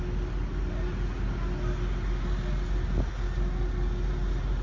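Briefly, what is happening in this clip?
Steady low drone of a cargo ship's machinery, with a constant hum, while its deck cranes work cargo.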